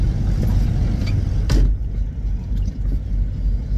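Steady low rumble of an idling diesel engine, with a single sharp knock about one and a half seconds in.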